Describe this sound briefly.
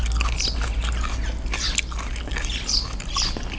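A metal spoon and fork stir and lift instant noodles in a bowl of wet salad dressing, giving irregular wet clicks and scrapes of utensils on the bowl. Short bird chirps sound in the background.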